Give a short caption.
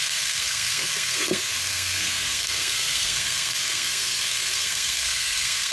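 Ground beef sizzling steadily as it starts to fry in a nonstick skillet, with a few sharp taps and clicks scattered through it.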